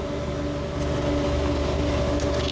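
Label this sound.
hand tools handling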